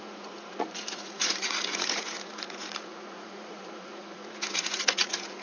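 Soft crinkling of a plastic bonito-flake packet in two short spells, about a second in and again near the end, as flakes are pinched out and sprinkled by hand; a light click about half a second in.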